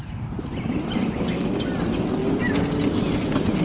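Electric mobility scooter rolling along cracked asphalt: motor hum and tyre rumble with small rattles, growing louder about a second in as it picks up speed.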